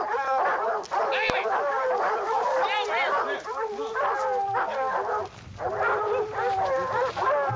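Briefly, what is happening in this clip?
A pack of hunting dogs barking and howling over one another without a break: hog dogs baying a wild boar in the brush.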